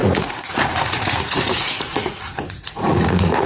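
A clear plastic packaging bag crinkling and rustling as it is handled and set down, in a quick irregular patter of small crackles.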